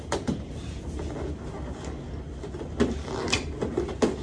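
Inflated latex balloons rubbing and knocking against one another as a cluster of four is pressed and twisted into a balloon column, with a handful of sharp squeaks and bumps.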